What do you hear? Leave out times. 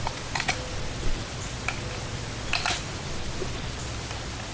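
Scattered sharp clicks and clacks, about seven of them at uneven intervals, as .45 ACP cartridges are taken from a plastic reloading case and loaded into a Glock 30 magazine.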